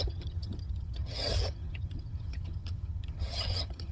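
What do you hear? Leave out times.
Close-miked biting and chewing of spicy crayfish tails: short, irregular crunches over a steady low hum.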